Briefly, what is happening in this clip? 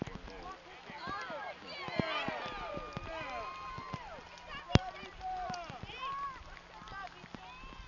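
Voices calling and shouting across a soccer field.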